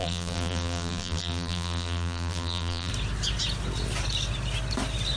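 Animal pen ambience: scattered short, high bird chirps and clucks over a steady low hum, with one sharp knock about five seconds in.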